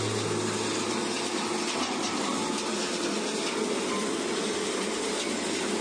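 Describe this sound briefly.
Diamond processing plant in operation, a trommel screen and jig: a loud, steady noise of running machinery and slurry water pouring over the screens.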